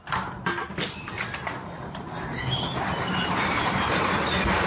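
Sectional panel garage door, released from its opener, running down its tracks on its own: sharp clacks at first, then a rattling rumble that builds to a loud crash near the end as it hits the floor. The unserviced door is out of balance and falls freely instead of holding in the opening.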